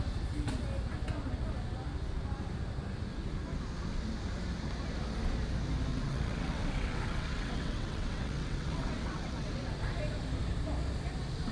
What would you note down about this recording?
dusk market, Cicada sound, Traffic sound